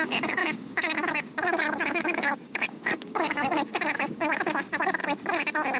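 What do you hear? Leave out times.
A man's speech played fast-forward, sped up into rapid, high-pitched chipmunk-like chatter. Normal-speed speech returns just after it ends.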